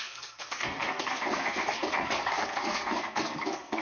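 Audience applauding, a dense run of many hand claps.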